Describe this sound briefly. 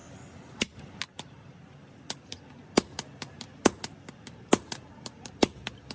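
Hammer blows on a blacksmith's anvil, forging hot truck leaf-spring steel into an axe head.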